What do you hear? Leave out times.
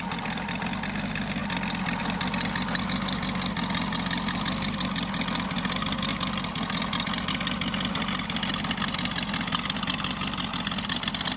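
Custom motorcycle's Ford 302 small-block V8 idling steadily.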